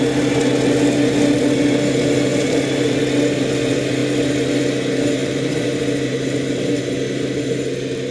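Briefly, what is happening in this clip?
Kubota tractor idling.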